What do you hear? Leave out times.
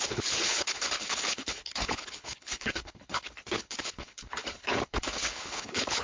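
Plastic snack packets and grocery bags crinkling and rustling as they are handled and set down on a kitchen worktop, with irregular crackles and light knocks.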